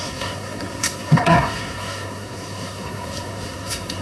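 Soft handling sounds as the tough outer layer is peeled off a halved onion by hand: a few quiet clicks and snaps, the loudest about one and a half seconds in, over a faint steady hum.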